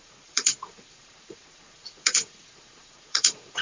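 Computer mouse double-clicking three times, faint, while a document is opened for screen sharing.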